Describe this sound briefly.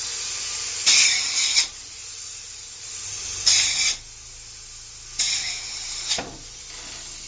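Spray foam gun hissing as it sprays closed-cell polyurethane foam onto roof decking, in a string of on-off bursts. Most are short pulls of the trigger.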